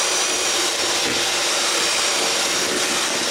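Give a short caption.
Handheld electric mixer switching on and running at a steady speed, its beaters creaming butter, sugar and egg yolks in a bowl, with a faint steady whine over the motor.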